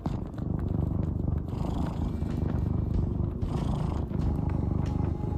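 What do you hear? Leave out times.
Brown tabby cat purring steadily while it suckles on its own tail, a kitten-like comfort behaviour.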